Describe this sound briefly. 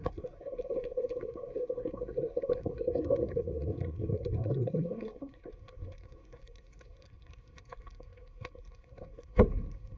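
Muffled underwater sound of a diver swimming.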